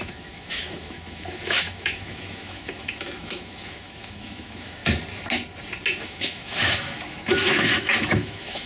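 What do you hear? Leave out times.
Scattered clicks, knocks and metal clunks from setting up a small wood lathe that is not running: a square wooden blank being seated between the centres, the tailstock wound in and the tool rest clamped.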